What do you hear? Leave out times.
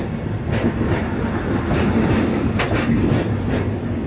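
Freight train hauled by a GBRF Class 66 diesel rolling through, its wheels clicking over rail joints in a quick, uneven series over a steady low rumble.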